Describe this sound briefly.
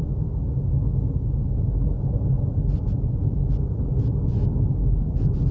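Steady low rumble of road and engine noise inside a car's cabin while it drives through city traffic.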